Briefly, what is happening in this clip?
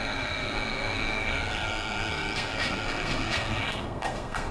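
Cordless hair clipper running steadily while trimming around the ear.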